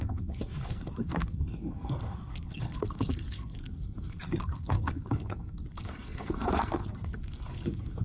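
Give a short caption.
Small waves lapping and slapping against the hull of a drifting jet ski, with scattered short knocks and clicks of rod and gear being handled on board.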